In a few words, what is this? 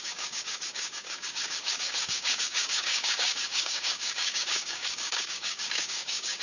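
sandpaper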